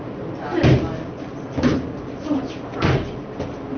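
A training broadsword striking a freestanding rubber torso striking dummy three times, about a second apart. Each is a sharp hit with a dull thud.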